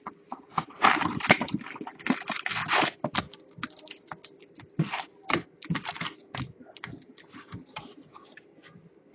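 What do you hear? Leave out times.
A cardboard trading-card box being handled and opened by hand: a run of sharp clicks and taps.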